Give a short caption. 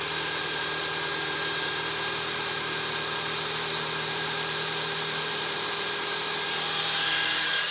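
Electric drill, a 600-watt motor, spinning a Wolfcraft drill-driven transfer pump that is pumping diesel.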